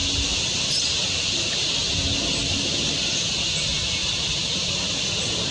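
Steady outdoor ambience: an even high-pitched hiss with one faint short chirp about half a second in.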